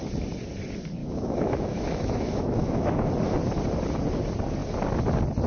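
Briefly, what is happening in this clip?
Wind buffeting a phone's microphone while skiing downhill, mixed with the hiss of skis sliding over snow.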